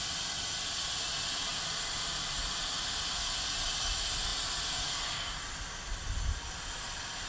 Hissing with some wind. Zoom H1. Binckhorst project page.
The Hague Center, The Netherlands, 24 March 2013